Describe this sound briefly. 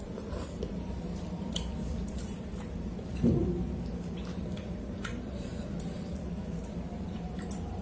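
Close-miked eating sounds: wet chewing and slurping of noodles and salad, with scattered light clicks of a steel spoon and fork against a plate.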